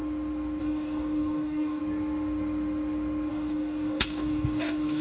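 Steady low workshop hum, with a sharp click about three and a half seconds in as the short tape-measure blade snaps back into its case, then a brief scrape near the end as the folded sheet-steel piece is moved on the steel bench.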